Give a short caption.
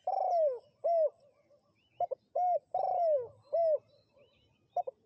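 Spotted dove cooing.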